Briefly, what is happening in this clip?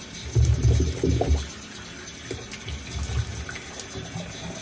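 A water tap running steadily into a sink.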